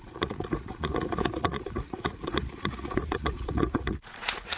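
Running footsteps and rattling gear as an airsoft player sprints across grass, with low rumble on the body-worn microphone. Over a second before the end a loud hissing rustle with fast clicks starts up and cuts off.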